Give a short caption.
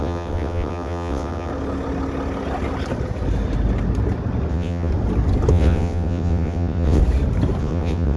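Low engine and drivetrain rumble inside a Land Rover Discovery's cabin as it drives a rough off-road dirt track, with scattered knocks and rattles as it goes over bumps.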